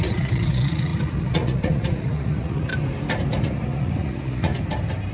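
Steady low engine rumble of street traffic, with a few light clicks of a metal ladle against the steel rabri pot and clay matka.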